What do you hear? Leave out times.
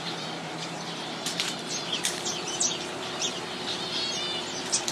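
A flock of small finches chirping and twittering in an aviary.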